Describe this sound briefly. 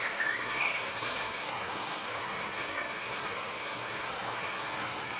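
Steady rush of a river, with a bird singing over it.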